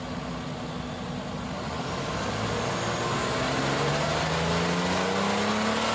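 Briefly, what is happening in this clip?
2016 Nissan Pathfinder's 3.5-litre V6 running, a low-mileage engine that runs nice and strong.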